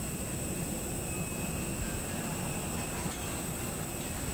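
Jet aircraft turbine running: a steady loud rush with a high-pitched whine.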